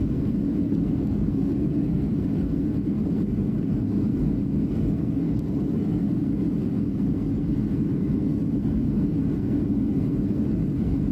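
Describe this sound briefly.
Steady cabin noise of a Boeing 737-700 in flight: its CFM56-7B turbofan engines running and air rushing past the fuselage, heard from a window seat beside the engine, a low, even drone with no change.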